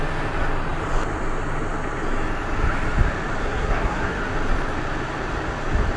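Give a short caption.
Hot air rework station blowing on a small voltage regulator chip: a steady rush of air with an uneven low rumble.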